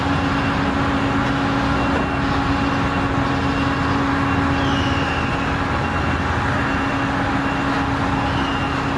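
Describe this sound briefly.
Perkins diesel engine of a Hyundai HR70C-9 single-drum compaction roller running steadily as the machine drives.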